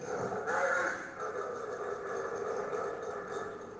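A recorded animal sound played back for a guessing game, starting just after the beginning, loudest about a second in, then running on steadily.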